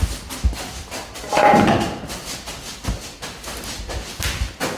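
Scattered knocks and clunks as a wooden roof-window frame fitted with steel angle brackets is handled, with a louder scraping clatter about one and a half seconds in and a sharp knock a little after four seconds.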